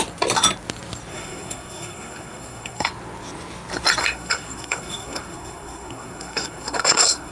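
Light metal clinks and scrapes of a DF64 single-dose coffee grinder's aluminium top burr carrier being twisted off and lifted out by hand: a few sparse clicks, a pair of clinks about three and a half seconds in, and a short cluster near the end.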